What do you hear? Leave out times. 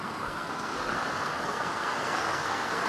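Rushing water of a moorland burn running high, too deep to ford, growing steadily louder as it is approached.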